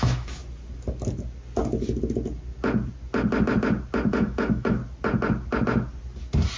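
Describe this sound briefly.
Typing on the keys of an Apple Magic Keyboard for iPad Pro, in quick runs of light key clicks with short pauses between them.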